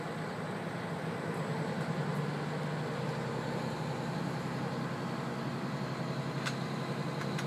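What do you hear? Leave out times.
Diesel engine of a Kashima Rinkai Railway 6000-series railcar heard from inside the cabin.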